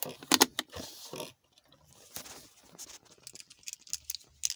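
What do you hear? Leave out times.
Rustling, scraping and clicking handling noise in irregular bursts as the phone is moved around a car interior.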